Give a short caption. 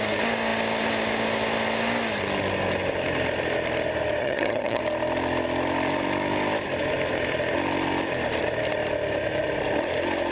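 Honda XR250R single-cylinder four-stroke dirt bike engine running while the bike is ridden along a dirt trail.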